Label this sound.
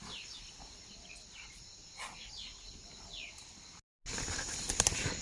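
insects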